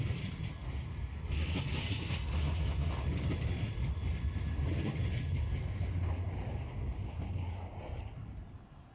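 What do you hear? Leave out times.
Siemens Avenio low-floor articulated tram passing close by, its wheels running over the street-embedded rails.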